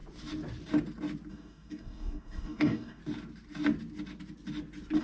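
Hand unscrewing the cap of a brake master cylinder's fluid reservoir: the cap rubbing and scraping on its threads, with irregular clicks and knocks, the loudest nearly three seconds in.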